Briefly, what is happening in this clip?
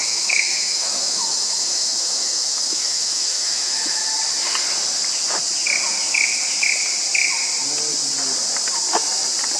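Steady high-pitched chorus of insects droning without a break. Short chirps come in little runs of two to four over it.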